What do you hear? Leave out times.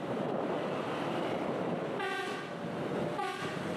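Rail track-measuring inspection train running along street-level track amid road traffic.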